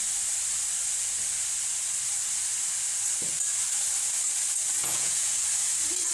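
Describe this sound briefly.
Shredded cabbage, carrot, capsicum and onion sizzling steadily in oil in a steel kadhai on high flame.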